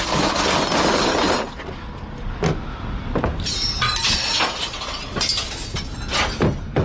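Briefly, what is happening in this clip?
Scrap metal being handled: a run of clinks and knocks, with several longer clattering crashes as pieces are tossed and pushed about.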